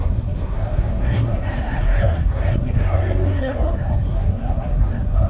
Yaba Bus Park - Yaba Bus Park (LagosSounscape)